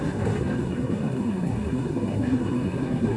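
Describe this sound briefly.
Ginataang langka (jackfruit in coconut milk) boiling in a covered electric pot: a steady low rumble with a few light clicks.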